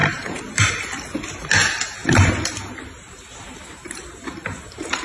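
Chopsticks and tableware tapping and clicking against plates while eating noodles: a handful of separate sharp clicks, the loudest about a second and one and a half seconds in.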